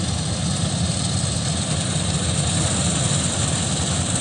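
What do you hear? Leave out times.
KS 9300 self-propelled combine harvester, powered by an Ashok Leyland engine, running steadily and loudly as it cuts and harvests a dry standing crop.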